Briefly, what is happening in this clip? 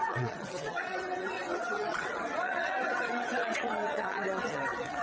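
Several people talking over one another, unintelligible chatter from a group of onlookers, with a few faint clicks.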